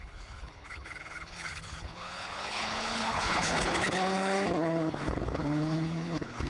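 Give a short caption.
Volkswagen Polo rally car's engine revving hard as it passes, with quick gear changes.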